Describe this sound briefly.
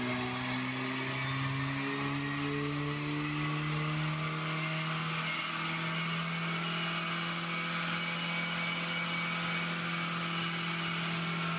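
Ford Puma's 1.7 VCT four-cylinder engine driving the car on a chassis dyno's rollers: it revs up in repeated climbs, the pitch dropping back at each gear change.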